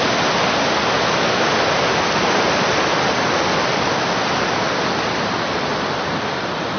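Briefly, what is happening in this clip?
Icy mountain river rushing over rocks: a steady, loud rush of flowing water.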